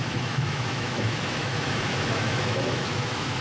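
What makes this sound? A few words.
airflow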